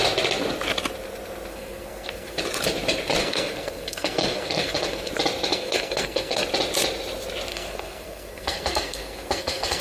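Leaves and twigs rustling and crackling against the helmet camera as the wearer pushes through bushes, in irregular clusters of small clicks with a quiet stretch before them.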